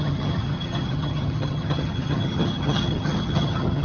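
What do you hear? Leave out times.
Double-stack intermodal well cars of a long freight train rolling past on the rails: a steady rumble with wheel clatter.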